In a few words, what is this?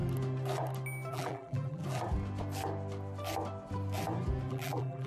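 knife chopping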